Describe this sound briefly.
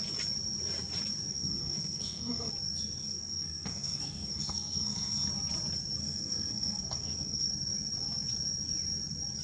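Insects droning: one steady, unbroken high-pitched whine, with scattered faint clicks and ticks over it.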